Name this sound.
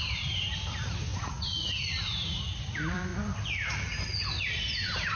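animal calls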